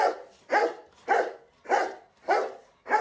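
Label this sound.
dog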